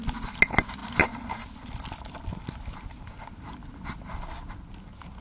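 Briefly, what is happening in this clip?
Footsteps on a hard lane surface.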